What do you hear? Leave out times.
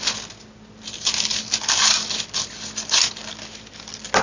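Tissue paper rustling and crinkling in irregular bursts as it is cut with scissors and folded by hand, with quiet pauses between handlings and a few sharp clicks.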